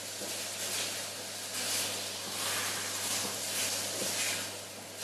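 Chicken breasts frying skin side down in rapeseed oil in a frying pan: a steady sizzle that swells and eases slightly.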